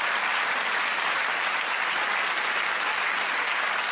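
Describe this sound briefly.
A large studio audience applauding, a steady, sustained round of clapping in response to a joke's punchline.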